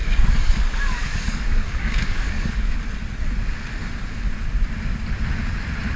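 Wind buffeting the microphone in gusts over the rush and splash of water along the hull of a Cal 40 sailboat heeled over and sailing fast in strong wind.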